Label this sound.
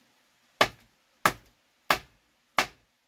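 wood chopping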